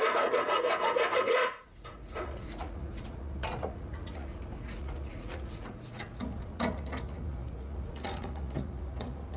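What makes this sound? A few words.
hand tools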